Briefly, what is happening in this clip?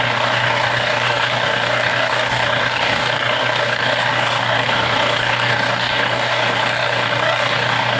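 John Deere 2032R compact tractor's three-cylinder diesel engine running steadily at idle.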